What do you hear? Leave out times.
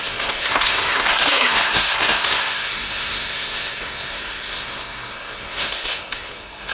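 A plastic bag crinkling in the hands, with loud rushing sniffs and breaths drawn in and out of it, in irregular bursts: mock glue-sniffing.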